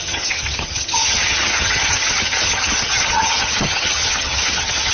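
Chopped onions and vegetables sizzling steadily in hot oil in a kadai, the sizzle growing louder about a second in.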